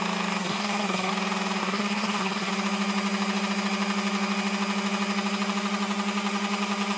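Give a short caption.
Electric random orbital sander switched on and spinning up, running steadily while sanding a wooden knife handle.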